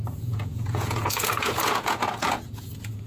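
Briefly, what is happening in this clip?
Plastic action figures handled by hand over a clear plastic bag: scattered sharp clicks and taps of hard plastic.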